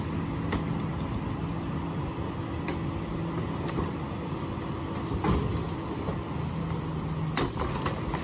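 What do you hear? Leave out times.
McNeilus split-body rear-loading garbage truck running its diesel engine steadily while packing.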